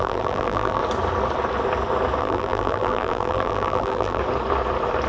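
Shallow water with a little cooking oil bubbling at a steady boil in a nonstick frying pan around chive dumplings, with small scattered pops. This is the first, boiling stage of pan-frying potstickers.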